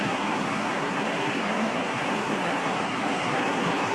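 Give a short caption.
Steady, even rush of heavy surf breaking along the shore, big waves raised by an approaching typhoon.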